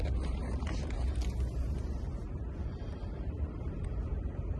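Road and engine noise inside a moving vehicle's cabin: a steady low rumble that eases off a little after about two seconds.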